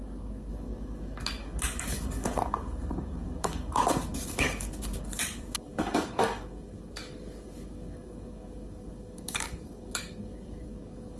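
Hard plastic yogurt-to-go cups being handled: a run of sharp clicks and knocks, the loudest about three and a half seconds in, then two more clicks near the end.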